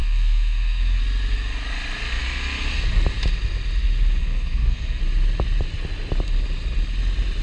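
BMW motorcycle running under way through traffic, its engine note under heavy wind rumble on the microphone.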